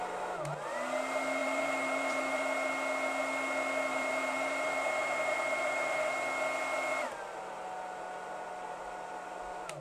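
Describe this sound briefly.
Hair dryer running and switched between speed settings.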